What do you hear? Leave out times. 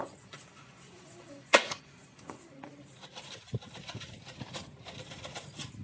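Hand saw working in a 6x6 timber post, with irregular scraping and knocks.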